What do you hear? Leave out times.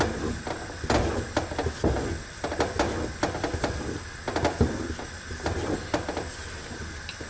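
Wooden spoon stirring thick zrir paste of ground sesame and hazelnuts cooked in syrup in an aluminium pot, with irregular knocks and scrapes against the pot. There is a steady faint hiss underneath.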